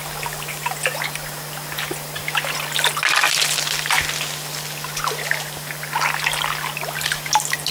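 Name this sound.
water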